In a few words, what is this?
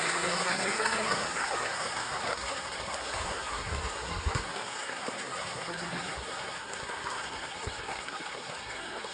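creek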